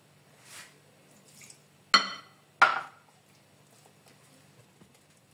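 Two sharp clinks of glassware about two-thirds of a second apart, the first ringing briefly, as a drinking glass knocks against a glass mixing bowl; a faint low steady hum runs underneath.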